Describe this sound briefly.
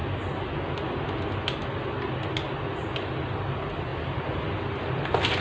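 Soft clicks and crinkles from a plastic piping bag being squeezed and handled while piping buttercream, over a steady low room hum.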